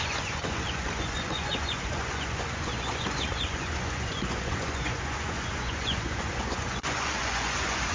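Young chicks peeping in short high chirps over a steady hiss of rain. About six and a half seconds in, the chirping stops and the rain hiss becomes denser and brighter.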